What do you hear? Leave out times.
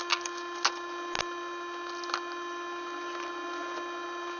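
Irregular clicks, snaps and knocks of plastic and metal laptop parts being handled as an HP laptop is taken apart: case panels unclipped and the motherboard lifted out of the chassis.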